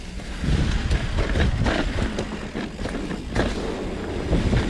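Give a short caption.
Mountain bike riding down a leaf-covered dirt singletrack: a loud rumble of wind on the action-camera microphone and tyres rolling over dirt and leaves, with sharp rattles and knocks from the bike over bumps. It rises and falls as the bike speeds up and slows.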